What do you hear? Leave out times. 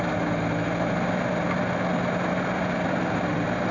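Diesel engines of a JCB 3DX backhoe loader and a soil-loaded tractor running steadily.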